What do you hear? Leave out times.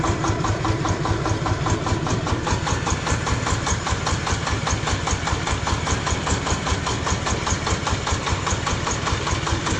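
Jiangdong diesel engine on a homemade tractor, running steadily with an even, rapid chugging beat.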